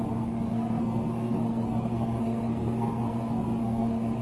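A steady low machine hum with two constant tones under an even hiss. Nothing starts or stops.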